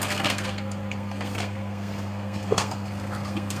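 Corn kernels being tipped from a packet into a saucepan, giving scattered light clicks and one sharper knock near three seconds in, over a steady low hum.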